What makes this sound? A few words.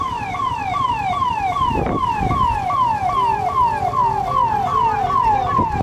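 ambulance siren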